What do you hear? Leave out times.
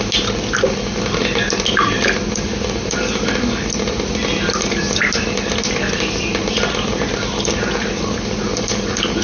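Thin trickle of water from a kitchen faucet falling into a stainless steel sink.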